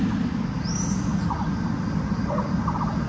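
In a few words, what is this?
engine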